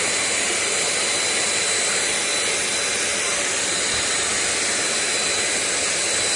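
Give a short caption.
Eureka Forbes 800-watt handheld vacuum cleaner running steadily as its brush nozzle sucks dust off a cylindrical air-purifier filter: an even rushing noise with a thin high whine.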